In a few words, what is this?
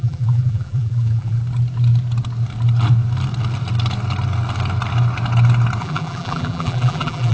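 dragster engine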